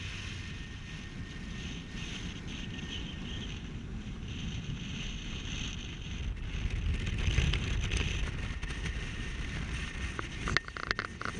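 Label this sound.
wind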